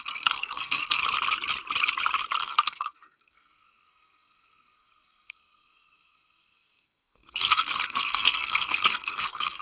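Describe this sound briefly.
Scuba diver's regulator exhausting, heard underwater.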